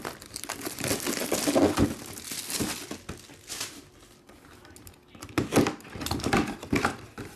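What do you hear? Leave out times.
Clear plastic shrink-wrap being torn and crumpled off a sealed cardboard box, in a long run of irregular crinkles and rips as the box is unwrapped and opened.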